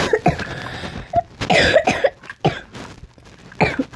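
A girl coughing into her hand, a fit of several short coughs in a row.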